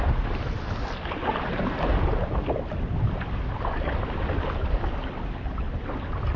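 Wind noise on the microphone over the splashing of paddle strokes on a stand-up paddleboard.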